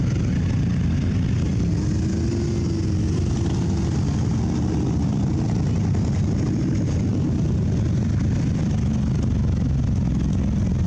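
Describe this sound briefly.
A column of motorcycles riding slowly past one after another, many engines running at low revs in a loud, steady, low drone.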